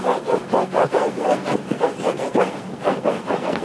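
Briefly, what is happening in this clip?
Microfiber cloth wiping over Louis Vuitton coated canvas in quick, repeated rubbing strokes.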